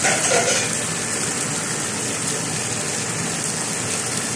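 Yard-long beans stir-frying in an oily frying pan: a steady sizzle, with a brief louder stir of the wooden spoon near the start.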